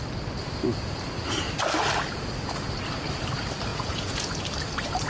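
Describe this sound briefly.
Water trickling and splashing around a bamboo fish trap being lifted and tilted in a shallow stream.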